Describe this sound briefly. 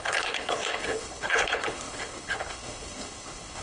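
Scattered metallic clicks and taps as small parts and a tool are handled at a motorcycle engine's crankcase, with a few short scraping rustles in between.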